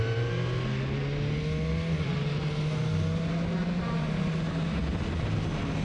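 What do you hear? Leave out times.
Sport motorcycle engine running under acceleration while riding.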